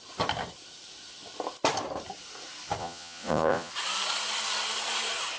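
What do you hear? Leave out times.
Kitchen knife chopping kabocha squash on a wooden cutting board.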